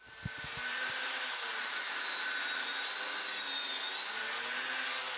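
Angle grinder cutting into a steel axe billet. The motor spins up over the first second, then gives a steady, loud, high whine as the wheel cuts the metal.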